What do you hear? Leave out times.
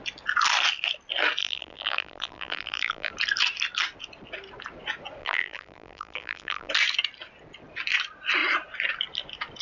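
Crisp, hollow fried panipuri (golgappa) shells cracking and crunching as they are poked open and bitten, with chewing in between, close-miked.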